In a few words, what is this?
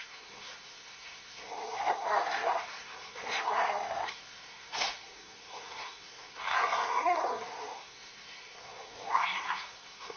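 dog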